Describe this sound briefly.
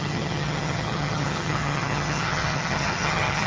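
1969 Ford 140 garden tractor's engine running steadily under load with its mower deck mulching leaves.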